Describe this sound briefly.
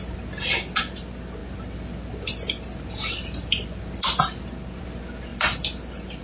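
Close-up mouth sounds of eating a soft-serve ice cream bar on a stick: about a dozen short, wet smacks and clicks of lips and tongue at irregular intervals.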